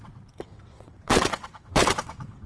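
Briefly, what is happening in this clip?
Shotgun firing rapid shots at thrown clay targets.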